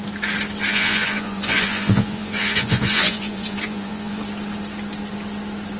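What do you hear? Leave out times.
Scattered light clicks, knocks and rustles from hook-up wire and small parts being handled on a workbench, over a faint steady low hum.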